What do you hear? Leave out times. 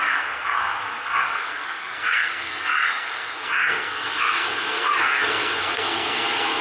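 A crow cawing in a run of about nine short caws, over the faint, slowly swelling sound of an approaching diesel railcar.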